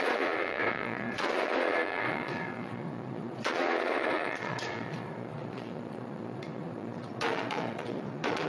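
Handgun shots echoing in an indoor range: three loud shots, at the start, about a second in and near three and a half seconds in, each with a long ring of echo. Fainter bangs follow about halfway through and twice near the end.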